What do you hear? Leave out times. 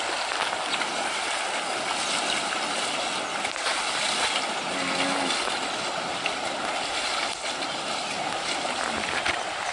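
Shallow, stony river water running steadily, with cattle wading through it.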